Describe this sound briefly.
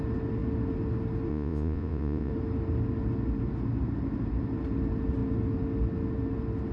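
Cabin noise of an Airbus A220-300 taxiing: its Pratt & Whitney PW1500G geared turbofans running at low taxi power, heard from inside as a steady drone with a held hum and a fainter high whine over a deep rumble. A few faint clicks come through.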